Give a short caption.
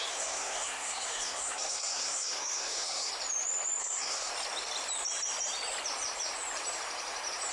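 Many songbirds chirping and singing together: high, overlapping chirps and fast trills of rapidly repeated notes with no pause, over a steady background hiss.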